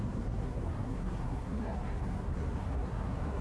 berlin: manitiusstraße/nansenstraße - the city, the country & me: people on balcony
people talking on a balcony
the city, the country & me: august 20, 2010
Berlin, Deutschland, 20 August 2010